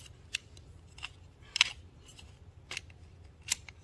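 Plastic parts of an electric scooter's key switch clicking and tapping as its cover is handled and pushed onto the housing: a handful of sharp separate clicks, the loudest nearly two seconds in.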